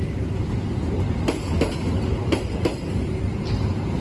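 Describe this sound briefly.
KRL Commuter Line electric train rolling past alongside the platform.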